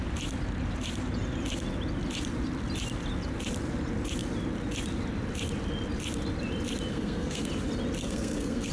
Friedhof Columbiadamm, Berlin - irrigation system
Friedhof Columbiadamm cemetery, irrigation system, distant morming rush hour traffic noise
(SD702, S502 ORTF)